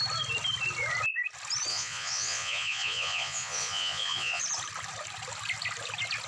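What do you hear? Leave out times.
A brown-chested jungle flycatcher (SRDC) singing many short whistled phrases and quick trills over the steady rush of a shallow stream.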